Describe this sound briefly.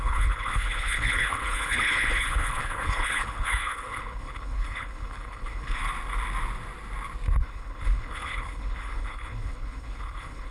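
Skis hissing through powder snow, swelling and fading with the turns.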